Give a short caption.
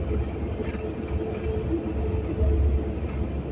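Engine and tyre noise heard from inside a moving vehicle on a wet road: a steady low rumble with a faint hum.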